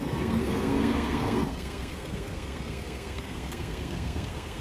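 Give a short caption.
Heavy diesel engine of earthmoving equipment running steadily.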